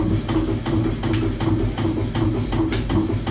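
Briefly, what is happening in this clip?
Horizontal steam engine running.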